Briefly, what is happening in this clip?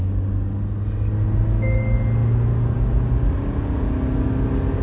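MG Hector's 1956 cc four-cylinder turbo-diesel engine, heard from inside the cabin, pulling hard from a standstill under full throttle.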